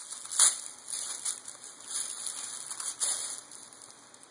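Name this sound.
paper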